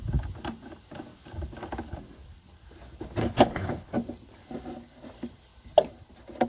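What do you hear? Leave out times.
Irregular clicks, taps and rustling from hands working in a car's engine bay.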